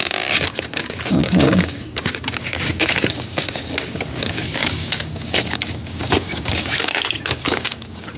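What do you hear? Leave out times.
Packaging being handled inside a cardboard shipping box: packing paper crinkles and rustles, and cardboard gives off many small, irregular crackles and knocks.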